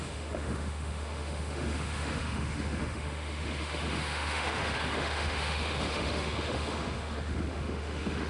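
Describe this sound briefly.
Small waves breaking and washing up a sandy beach.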